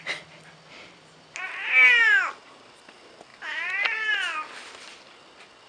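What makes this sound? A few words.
cat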